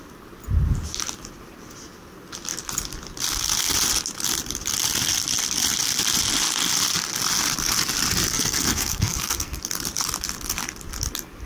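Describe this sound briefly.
Plastic bubble wrap and clear packing bags crinkling and rustling as jewellery is unwrapped by hand.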